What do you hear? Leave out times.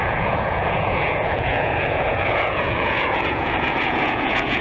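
Jet aircraft in flight: a steady rushing engine drone with a faint whine that slowly falls in pitch.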